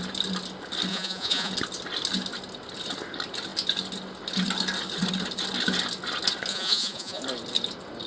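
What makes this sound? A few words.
water tap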